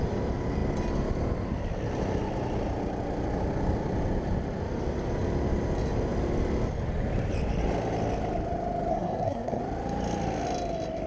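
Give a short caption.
Go-kart engine running hard, heard from the driver's seat.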